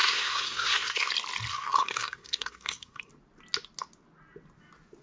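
Red wine poured from a frying pan into a slow cooker pot: a steady splashing pour for about two and a half seconds, then scattered drips and small splashes as the pan drains.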